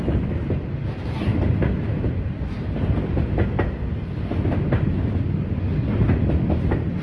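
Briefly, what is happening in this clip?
Long freight train of covered hopper wagons rolling past at speed, its steel wheels clicking over rail joints in a regular clickety-clack as wagon after wagon goes by.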